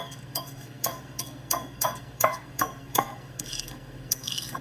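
Metal fork clinking against a ceramic bowl while stirring a thick sauce, a regular clink about every third of a second, with a couple of softer scrapes near the end.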